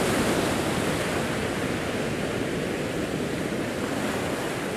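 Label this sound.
ocean waves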